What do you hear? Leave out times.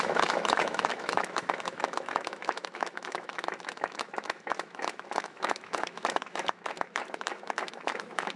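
Audience applauding.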